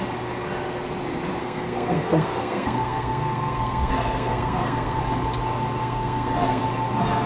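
A steady machine hum with a constant whine starts about two and a half seconds in, with a single faint click about halfway through.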